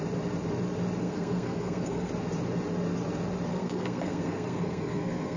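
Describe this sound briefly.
A steel spatula clinking and scraping against an aluminium pressure-cooker pot while onions fry in oil.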